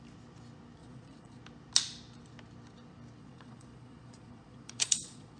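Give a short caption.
Sharp metallic clicks and clacks of AR-15 parts being handled as the upper and lower receivers are joined and the take-down pins are pushed home.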